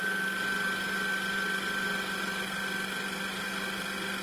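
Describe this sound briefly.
Stand mixer running steadily at high speed, its motor whine holding one pitch, whisking eggs and sugar into a foamy batter in a stainless steel bowl.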